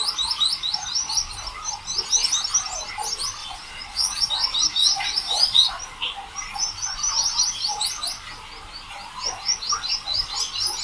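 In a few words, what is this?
bird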